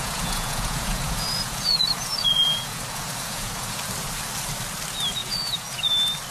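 A bird singing two short phrases of quick, high whistled notes, about three seconds apart, over a steady outdoor hiss.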